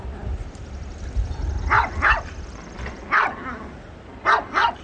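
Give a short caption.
Small dogs barking in short, high yaps during play-chasing, about a dozen in loose clusters.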